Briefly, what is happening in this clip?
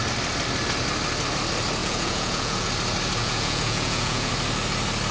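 Ford F650's Cummins ISB 5.9 inline-six turbo diesel idling steadily.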